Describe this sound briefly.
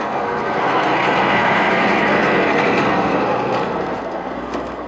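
A car driving past on a snow-covered street.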